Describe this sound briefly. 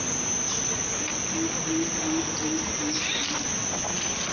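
Eating by hand: chewing, lip smacks and short clicks of fingers picking food off a metal tray.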